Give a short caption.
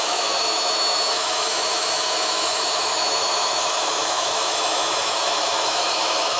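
Wagner W 550 electric HVLP paint sprayer running steadily while spraying giclee varnish onto a canvas print: an even hiss of air and spray with a thin high whine from the sprayer's turbine.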